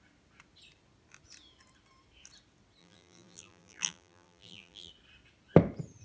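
Vinegar splashing as it is poured from a glass bottle into a plastic tub over a small rusty steel plate, against birds chirping. Near the end comes a single sharp thud, the loudest sound.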